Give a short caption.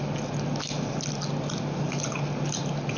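A person chewing food close to the microphone: irregular wet clicks and smacks, a few of them sharper, over a steady low hum.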